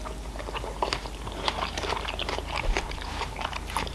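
Close-up chewing of a mouthful of strawberry, a dense run of small mouth clicks.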